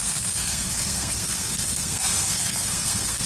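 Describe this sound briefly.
Dry leaves and litter rustling and crackling as macaques scramble over the ground and hammock, over a steady outdoor hiss and a low rumble.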